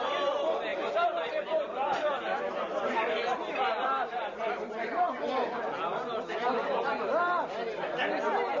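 Several men's voices talking over one another in lively, unbroken group chatter.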